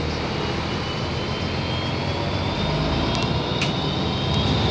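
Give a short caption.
Interior of a Volvo 7700 city bus on the move: the diesel engine and drivetrain run steadily, heard through the cabin, with a faint whine that rises in pitch several times as the bus gathers speed.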